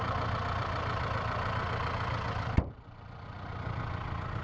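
Lada Niva's 1.7-litre engine idling with the bonnet open. About three seconds in the bonnet is slammed shut with one sharp bang, and the engine then sounds suddenly duller and quieter.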